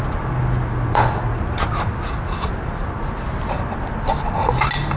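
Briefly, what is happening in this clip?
A thin metal pick scraping and clicking against an oil filter housing cap while prying the old O-ring out of its groove.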